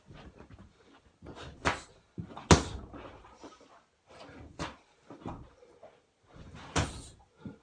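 Blows landing on a free-standing punching bag: an irregular run of thuds, two much harder ones about three seconds and seven seconds in.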